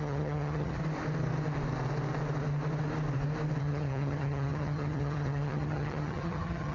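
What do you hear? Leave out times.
A multirotor drone's electric motors and propellers buzzing steadily, picked up by its onboard camera.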